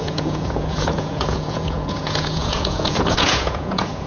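A sheet of paper rustling and crinkling as a folded letter is handled and opened out, in small faint rustles with one louder rustle about three seconds in.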